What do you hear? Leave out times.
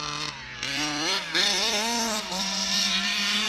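An HPI Baja 5B 1/5-scale RC buggy's reed-case two-stroke petrol engine revving up and down over and over as the buggy is driven hard.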